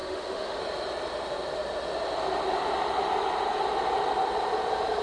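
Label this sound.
ambient drone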